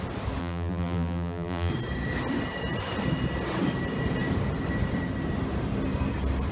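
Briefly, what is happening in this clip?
Freight train of autorack cars rolling past close by, a steady rumble of wheels on rail.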